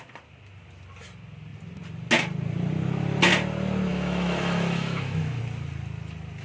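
Cordless drill-driver running for about four seconds from roughly one and a half seconds in, working a screw out of a microwave oven's sheet-metal chassis, with two sharp knocks about two and a half and three and a half seconds in.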